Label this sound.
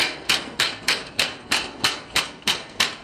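metal gate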